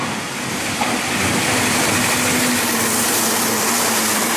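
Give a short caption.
Meitetsu 1030/1230 series Panorama Super electric train running past along the platform.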